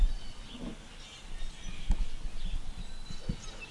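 Wind rumbling on the microphone with a few low knocks, and small birds chirping now and then in the background.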